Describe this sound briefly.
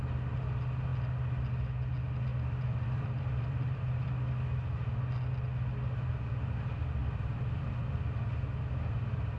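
Jet boat's engine running steadily at slow cruising speed: a deep, even drone with the rush of its churned wake behind it.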